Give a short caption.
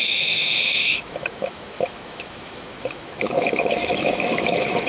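Scuba diver breathing through a regulator underwater.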